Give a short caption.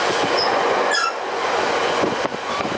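Passenger train heard from aboard while under way: a steady rumble and clatter of the wheels on the rails, with brief high wheel squeals scattered through.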